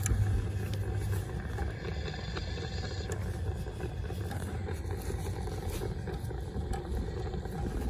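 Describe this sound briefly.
Light scrapes and clicks of a hand working loose the high-pressure fuel line fitting on a 2.7 EcoBoost's high-pressure fuel pump, wrapped in a shop towel, over a steady low hum.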